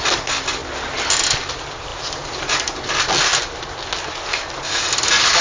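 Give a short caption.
Clothing rustling and scuffing as people grapple and shift their bodies on the ground, with a few soft knocks from bodies or limbs meeting the floor.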